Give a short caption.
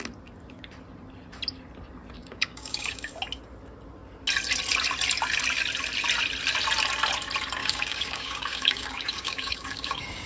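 Water trickling and dripping faintly as it is poured into a glass bowl of glutinous rice flour.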